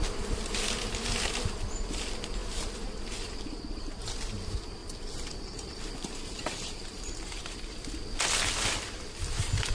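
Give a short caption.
Wild honeybees buzzing around an open comb hanging on a branch, with leaves and twigs rustling as the branch is handled.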